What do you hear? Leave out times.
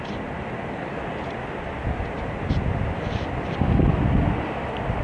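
Plastic basket wire handled and pulled while being knotted.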